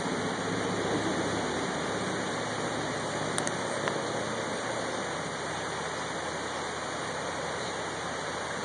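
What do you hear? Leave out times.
Steady hiss of outdoor background noise.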